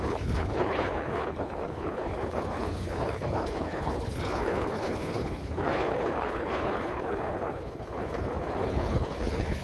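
Wind buffeting the microphone: a steady low rumble and rushing noise without let-up.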